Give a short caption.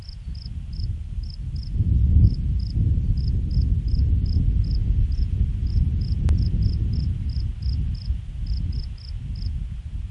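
Insects chirping in a steady rapid rhythm of short high-pitched pulses.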